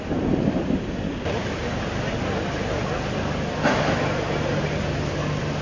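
Outdoor background noise with a vehicle engine's steady low hum in the second half and faint voices; the sound changes abruptly twice.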